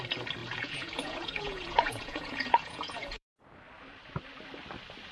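Water pouring from a spout into the stone basin of a shrine purification fountain (chozuya), a steady splashing flow. After a short break about three and a half seconds in, a quieter flow of shallow water running over a stone channel.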